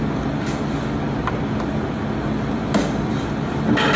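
Steady low workshop hum with a few faint, light taps of thin plywood as the rail is pressed against the frame notches, the sharpest about three seconds in.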